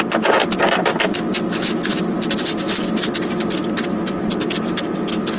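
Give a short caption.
Silver Mexican Libertad coins clicking and clinking against one another as they are gathered up and stacked by hand on a cloth pad, with light scraping.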